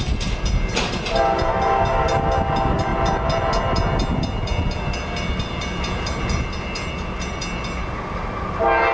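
Air horn of an approaching Norfolk Southern GE Evolution-series locomotive sounding a chord: one long blast begins a second or so in and fades mid-way, and a louder blast starts near the end. Under it runs the low rumble of the train, with a fast, even ticking.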